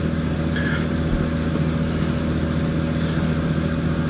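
Room exhaust fan running: a faint, steady hum.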